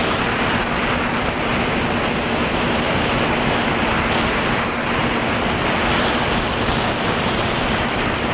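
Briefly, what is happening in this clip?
Steady rush of propeller wash and wind on an FPV drone's onboard camera microphone, with the motors' steady hum underneath.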